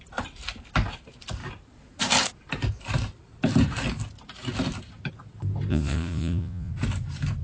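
Irregular light clicks and taps of kimbap slices and fried snacks being set down on a ceramic dish with tongs and chopsticks. A low hum joins about two-thirds of the way through.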